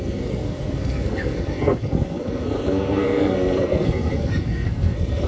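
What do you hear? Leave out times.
Ford F-150's 5.0 V8 idling at the drag strip starting line.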